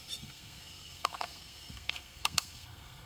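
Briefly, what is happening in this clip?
Sharp clicks and taps of a glass food container with a snap-lock plastic lid being handled on a hard camp table, its locking tabs clicking, in scattered groups over a low steady rumble.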